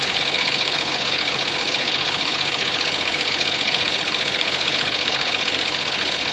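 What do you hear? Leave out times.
Farm crop sprayer's engine running steadily, a constant mechanical drone with an even hum. One sharp click sounds late on.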